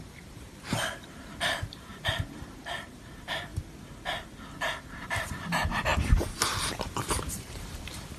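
French bulldog panting in an even rhythm, about one and a half breaths a second. A louder stretch of rustling with a dull bump comes about six seconds in.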